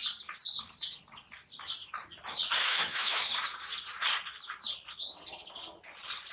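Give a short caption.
Plastic bag crinkling and rustling in irregular bursts.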